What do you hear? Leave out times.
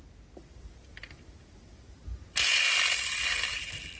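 Small hard clicks and clacks of die-cast toy cars being handled and set down, scattered irregularly.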